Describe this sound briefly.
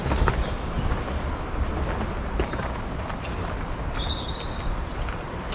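Outdoor ambience.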